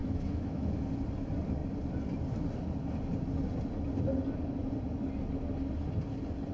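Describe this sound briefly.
Diesel suburban railcar running along the line, heard from inside the leading car: a steady low engine and wheel drone with a few faint clicks from the wheels.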